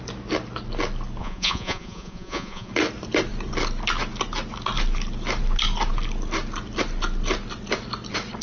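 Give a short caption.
Close-up chewing and crunching of a lettuce wrap filled with spicy raw shrimp salad.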